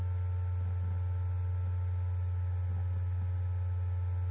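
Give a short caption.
Steady low hum with several fainter steady whining tones above it, unchanging throughout: a laptop's cooling fan picked up by the laptop's own built-in microphone.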